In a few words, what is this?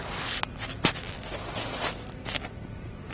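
rustling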